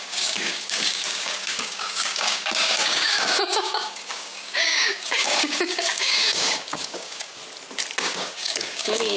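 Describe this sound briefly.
A German Shepherd playing with a cardboard tube treat toy: many irregular knocks, scrapes and rattles as the dog noses, paws and bites the tube across the floor, with louder stretches of activity at times.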